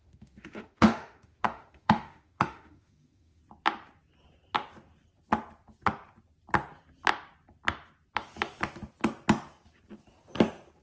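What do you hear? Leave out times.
Silicone pop-it fidget toys being handled, pressed and set down on a tabletop: a long run of short, sharp taps and thuds at irregular intervals, often several in quick succession.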